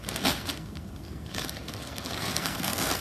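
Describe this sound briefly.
Several rustles and crinkles of plastic packaging as a poly mailer is opened and a sweater in a clear plastic bag is pulled out.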